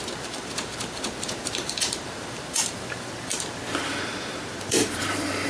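Light, irregular clicks and taps from handling a small plastic bottle of diamond emulsion, with one sharper, louder click about four and a half seconds in.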